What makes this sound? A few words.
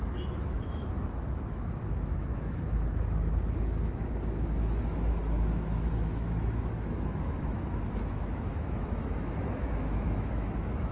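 road traffic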